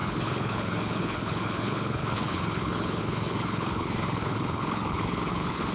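Sugarcane juice crusher running steadily, its small engine driving the rollers as cane stalks are fed through and crushed. A single sharp click about two seconds in.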